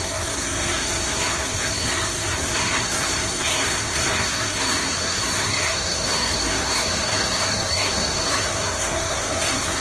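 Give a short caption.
A vacuum running steadily with a constant hum, sucking the air out through a hose from an aluminium foil barrier bag wrapped around a machine. The foil crackles now and then as it is drawn tight.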